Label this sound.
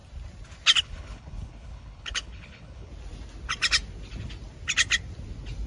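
myna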